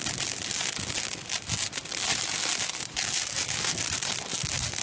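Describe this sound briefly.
Crushed castor seeds boiling hard in water in a clay pot over a wood fire, the froth bubbling and popping with a dense crackling hiss; this boiling is the stage that frees the oil from the seed mash.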